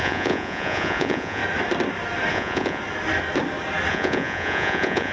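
Aerial fireworks bursting in a dense barrage: a continuous rumble with many sharp cracks and pops scattered through it.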